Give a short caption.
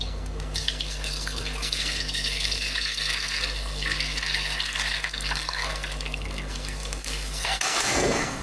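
Irregular clicks and scraping.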